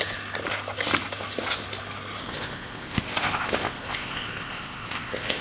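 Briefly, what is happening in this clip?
Dachshund puppies' claws and paws pattering and clicking on a hard wooden floor as they scamper about: irregular light ticks, with a few louder clicks.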